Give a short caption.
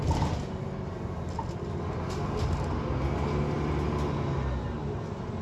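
Transbus Trident double-decker bus heard from inside the saloon while under way: diesel engine and driveline running, their whine rising and falling as the bus speeds up and slows.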